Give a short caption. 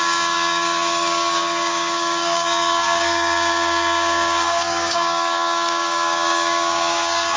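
CNC milling machine cutting aluminium under flood coolant: a steady, high-pitched multi-tone whine from the spindle and cutter over a coolant hiss, the tones shifting a few times as the cut changes.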